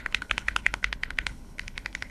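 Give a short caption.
Typing on a mechanical keyboard with Krytox-lubed Neapolitan tactile switches on a POM plate, under GMK keycaps: a dense run of key clacks.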